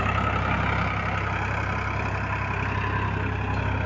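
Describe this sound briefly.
Farmtrac 60 tractor's diesel engine running steadily under load while it pulls a disc harrow through field soil.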